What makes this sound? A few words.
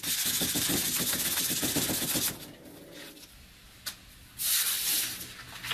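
sanding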